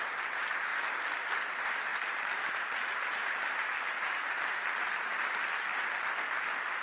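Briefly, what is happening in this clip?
Audience applauding steadily, a dense clapping that holds at one level throughout.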